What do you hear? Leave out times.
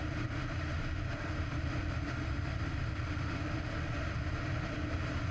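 Sport motorcycle engine running steadily at cruising speed, heard from on board the bike, with heavy wind rush on the microphone.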